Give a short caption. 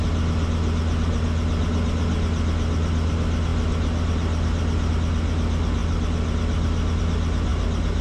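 Helicopter turbine engine and rotors running with a loud, steady drone.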